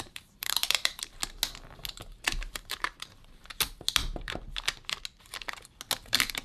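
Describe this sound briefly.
Adhesive shield being peeled back from the bottom edge of a laptop LCD panel, with fingers and a small tool.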